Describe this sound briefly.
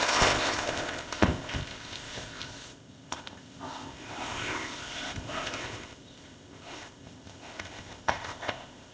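Plastic cereal bag being crinkled and handled.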